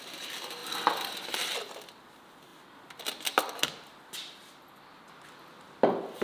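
Metal baking pan scraped out across the brick floor of a wood-fired oven, with a few light clatters, then set down with two loud knocks on a wooden table near the end.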